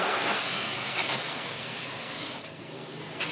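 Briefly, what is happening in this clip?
Carpet-cleaning extraction wand on a Rage truck-mounted carpet extractor, hissing steadily with suction and hot-water spray as it is worked across carpet.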